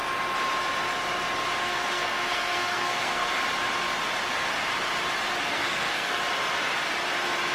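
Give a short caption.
Steady background machinery noise of a container ship's engine room: a constant rush with a few faint steady tones running through it.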